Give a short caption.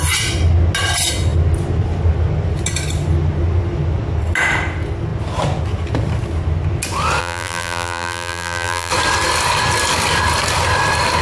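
A metal spoon scraping and clinking against a stainless-steel saucepan, scooping out thick cooked dates.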